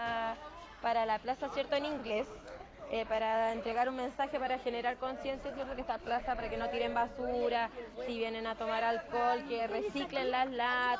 Plaza el Descanso, Valparaíso, Chile - the english teacher explains
the english teacher of the nearby school explains an environmental action of the kids, who are putting up poster and cardboards around the place, saying that people should take care about the planet in general and particularly this place
(Sony PCM D50)
Valparaíso, Región de Valparaíso, Chile, 1 December 2015